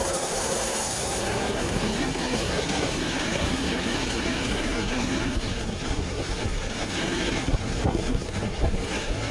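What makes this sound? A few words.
freight train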